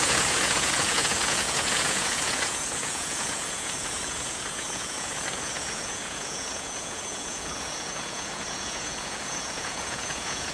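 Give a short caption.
Steady rushing hiss of a huge swarm of bats in flight, with a constant high-pitched whine above it.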